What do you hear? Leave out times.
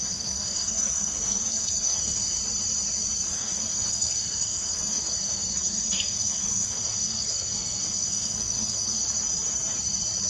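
Steady, high-pitched chorus of forest insects, with one strand pulsing on and off in a slow, regular rhythm.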